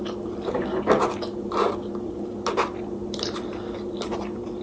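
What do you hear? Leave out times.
A person chewing a breakfast of eggs and sausage close to the microphone.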